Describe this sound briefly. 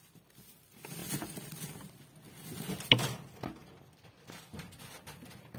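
Dry straw rustling in bursts as a pregnant doe rabbit moves about in her nest box.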